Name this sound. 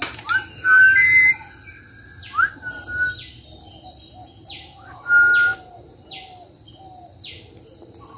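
parrot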